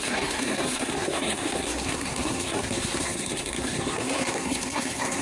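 Water from an outdoor wall tap pouring in a steady stream into a flexible plastic bucket, splashing into the water already in it.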